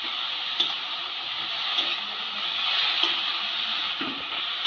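Shredded cabbage and green chillies sizzling in oil in a metal kadai while being stir-fried with a spatula, with a sharp clack of the spatula against the pan about once a second.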